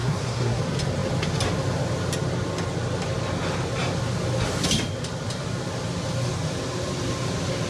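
Busy commercial kitchen: a steady rushing noise from the ventilation and lit gas burners, with scattered sharp clinks of metal pans and utensils, the loudest about five seconds in and a couple more near the end.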